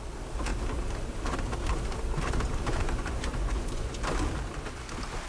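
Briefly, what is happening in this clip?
Rolling thunder over steady rain.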